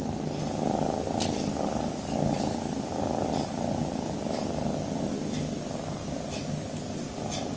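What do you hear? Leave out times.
A cat purring, faint and steady, with a few soft ticks.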